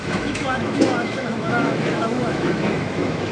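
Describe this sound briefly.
A man speaking in Hindi, answering an interview question into a handheld microphone, over a steady low background hum.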